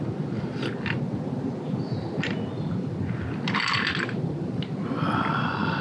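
Ice cubes clinking in a drinking glass as it is sipped from and set down: a few light clinks, then a brief louder rattle about four seconds in.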